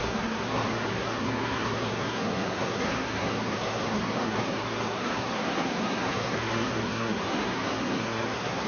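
A New York City subway train of R160-series cars standing at the platform: a steady, loud rushing noise with a low, even hum from its running air-conditioning and onboard equipment. A deeper hum joins about half a second in.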